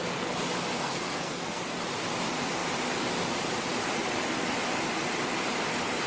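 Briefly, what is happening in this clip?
EMS-UT70 automatic express mail envelope forming machine running and turning out envelopes: a loud, steady mechanical noise with a faint hum of steady tones underneath.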